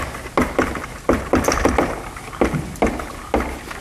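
Chalk writing on a blackboard: a string of short, irregular taps and scratches as the stick strikes and drags across the board.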